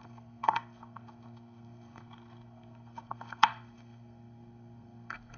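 Worn plastic lawn mower wheel clicking and knocking on its metal axle as it is wobbled by hand: a handful of sharp plastic clicks, the loudest about a second in and just before four seconds. The rattle is the slop of the wheel's worn bearing bore on the axle. A faint steady hum sits underneath.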